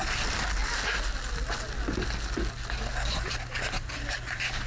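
Rustling and handling noise from a body-worn camera swinging as its wearer walks, with several small scattered clicks, over a steady low electrical hum.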